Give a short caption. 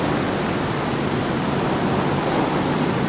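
Ocean surf: small waves breaking and washing up a sandy beach.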